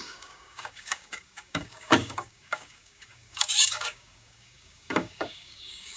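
Mostly near silence, broken by a handful of faint knocks and one brief scrape as hand tools and a metal level are handled against a wooden lumber frame.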